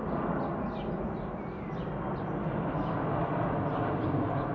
Pestalozzistraße, Berlin, Germany - Pankow Soundwalks anniversary in Covid-19 times: Extract 4 Nightingales and footballs striking the fence
Extract 4: Nightingales, footballs striking the fence. The 5 Pankow Soundwalks project took place during spring 2019 and April 27 2020 was the first anniversary. In celebration I walked the same route starting at Pankow S&U Bahnhof at the same time. The coronavirus lockdown has made significant changes to the soundscape. Almost no planes are flying (this route is directly under the flight path into Tegel Airport), the traffic is reduced, although not by so much, and the children's playgrounds are closed. All important sounds in this area. The walk was recorded and there are six extracts on the aporee soundmap.